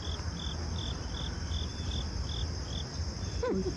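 Insect chorus: a steady high-pitched trill, with a slower, even chirping of nearly three chirps a second that stops about three seconds in. A brief human voice sound comes near the end.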